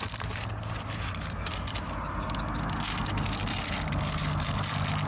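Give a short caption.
Paper burger wrapper crinkling and crackling in a hand, in many small rustles.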